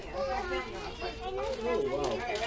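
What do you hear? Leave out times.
Overlapping chatter of adults and children talking and calling out over one another.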